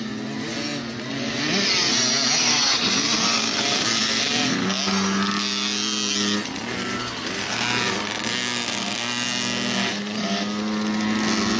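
Several kids' 50cc dirt bike engines racing, revving up and down so their pitch keeps rising and falling, loudest about two to six seconds in as bikes pass close.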